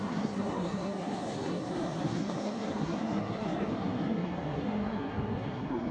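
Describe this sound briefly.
Airbus A320-232 with its IAE V2500 turbofans passing low overhead on final approach, gear down.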